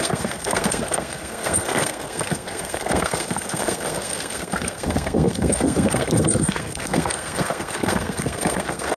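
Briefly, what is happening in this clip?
Urban Terrain mountain bike rattling and clattering as it rides over a loose, rocky dirt track, with tyres crunching on the stones.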